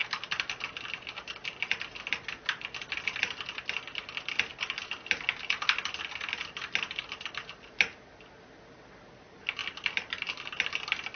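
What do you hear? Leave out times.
Fast typing on a mechanical keyboard: a dense, uneven stream of key clicks.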